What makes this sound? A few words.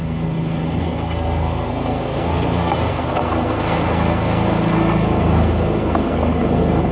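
car engine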